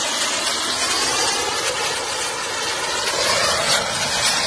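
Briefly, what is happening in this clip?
Rocket motor of a remote-control model rocket built like a jet fighter, firing on a vertical launch: a steady rushing hiss.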